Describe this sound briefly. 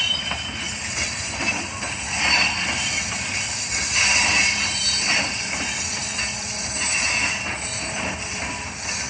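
Freight train rolling slowly past, its steel wheels giving short, high squeals and screeches against the rails. Irregular clanks and clacks come from the wheels over the rail joints.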